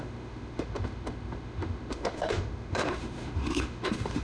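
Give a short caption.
A cardboard box being opened and small plastic car accessories, a black push-lid car trash bin among them, being unpacked and handled: irregular clicks, taps and scrapes of plastic and cardboard, a few of them sharper and louder.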